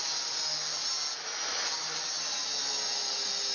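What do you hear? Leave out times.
A power tool grinding metal.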